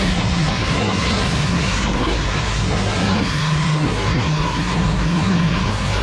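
Wind buffeting the microphone over a boat's engines running steadily at speed, with a continuous low hum, a faint steady whine above it, and the rush of the wake.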